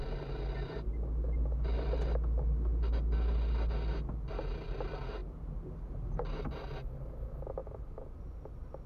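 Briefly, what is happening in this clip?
Car engine and tyre noise heard from inside the cabin while driving slowly, the low rumble swelling a few times as the car speeds up.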